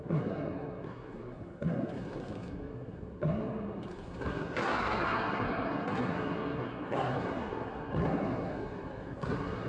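Hardball handball rally: the hard ball smacks against the walls and floor of an enclosed court, a sharp impact every one to two seconds, each with a long echo off the walls. The loudest strike comes about five seconds in.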